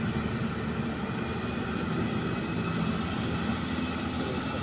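Heavy diesel engine of a loaded 60-ton mining haul truck running steadily as it drives off, a low, even drone, with an excavator's engine running close by.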